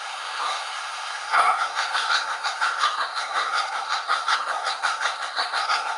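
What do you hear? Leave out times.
O-gauge model 0-6-0 steam locomotive running along the layout's track, heard up close from a camera riding the train: a steady, fast rasping rhythm.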